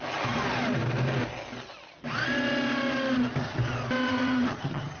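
Corded power drill with a hole saw cutting through plywood. It runs in two stretches, with a brief stop between them, and winds down near the end.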